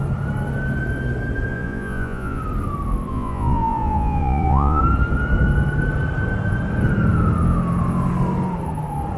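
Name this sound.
siren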